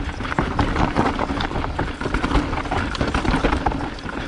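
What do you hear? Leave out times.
Nukeproof Giga full-suspension mountain bike rattling over rough singletrack: a dense, irregular run of knocks and clicks from tyres, chain and frame hitting roots and rocks. Wind rumbles steadily on the action camera's microphone.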